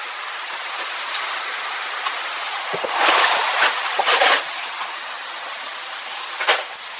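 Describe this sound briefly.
Nerf darts being fired and landing: a few sharp clicks and taps over a steady hiss.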